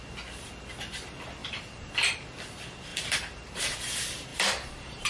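Irregular clicks, knocks and short scrapes from a telescoping phone tripod and selfie stick as it is unlocked and its pole sections are pulled out, with a sharp click about four and a half seconds in.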